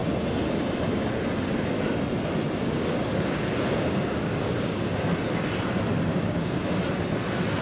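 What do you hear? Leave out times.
Loaded double-stack intermodal freight cars roll past, the wheels making a steady, loud noise on the rails.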